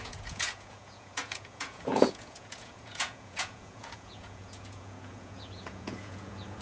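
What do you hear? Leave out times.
Scattered clicks and knocks of a cable and hands working against the handlebar and instrument-cluster parts of a Suzuki SV650 motorcycle.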